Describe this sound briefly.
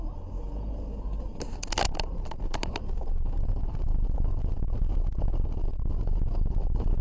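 A car driving over a cobblestone street, heard from inside the cabin: a loud, rough rumble of tyres on the stone setts, mixed with engine noise.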